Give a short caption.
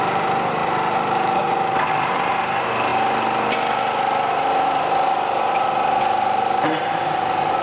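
Hydraulic power unit of a Y81-130 scrap metal baling press running with a steady whine while its hydraulic cylinder drives the lid closed over the press box. A few short knocks come through.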